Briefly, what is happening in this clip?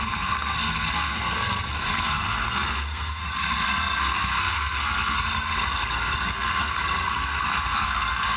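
B-Mod dirt-track race car's V8 engine running steadily at low revs while the car rolls slowly.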